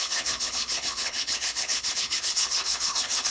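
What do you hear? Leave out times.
Hand wire brush scrubbing vinegar-softened rust off a carbide-tipped circular saw blade in quick, even back-and-forth strokes.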